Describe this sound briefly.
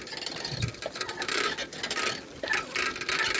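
Handling and walking noise from a handheld camera microphone outdoors: irregular light knocks and rustles.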